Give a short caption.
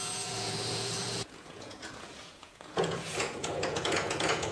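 ULMIA table saw running steadily while a small strip of wood is cut.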